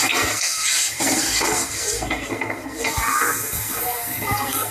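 Metal spatula stirring a watery fish curry in a steel kadai, with irregular scrapes and clinks against the pan and the slosh of the thin sauce.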